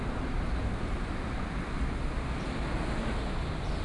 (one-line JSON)
{"title": "Minsheng W. Rd.Zhongshan Dist. - Walking along the MRT route", "date": "2014-01-20 16:50:00", "description": "Walking along the MRT route, Walking in the streets, Traffic Sound, Motorcycle sound, Binaural recordings, Zoom H4n+ Soundman OKM II", "latitude": "25.06", "longitude": "121.52", "timezone": "Asia/Taipei"}